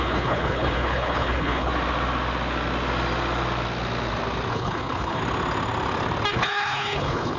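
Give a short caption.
Farm tractor diesel engines running steadily as tractors drive past.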